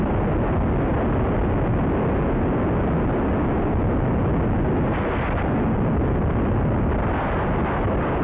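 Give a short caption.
Onboard sound of a Husqvarna SMS 630 single-cylinder supermoto under way: loud wind rush on the helmet-mounted camera mic over the engine.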